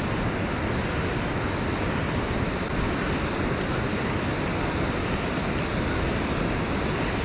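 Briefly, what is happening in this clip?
Steady rushing roar of water pouring from a dam's outlet, unchanging throughout.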